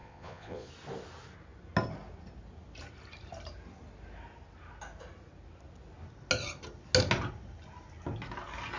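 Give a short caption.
Water poured from a steel cup into a pressure cooker of chicken and spices, with several sharp metal clinks of the cup against the pot.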